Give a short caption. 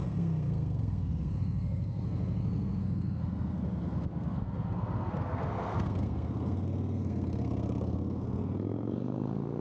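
Harley-Davidson FXDR 114's Milwaukee-Eight 114 V-twin running through a Two Brothers Comp-S 2-into-1 exhaust.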